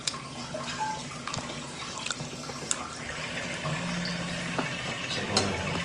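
Close-up eating sounds: wet chewing and small lip-smacking clicks as grilled chicken is eaten off the bone by hand, with a scattered handful of sharp clicks.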